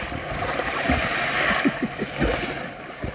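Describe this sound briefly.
Water sloshing and splashing in uneven surges, with a few low thuds, as people wade through shallow water working a gill net.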